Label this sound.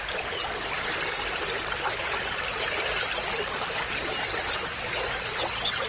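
river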